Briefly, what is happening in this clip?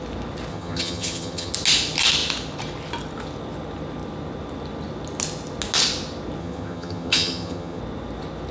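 Cooked Dungeness crab shell being cracked and pulled apart by hand.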